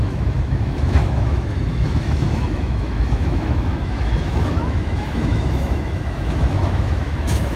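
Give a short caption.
BNSF intermodal freight train's cars, loaded with trailers and tank containers, rolling past close by.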